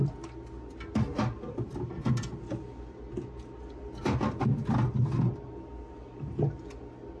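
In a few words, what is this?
drink cans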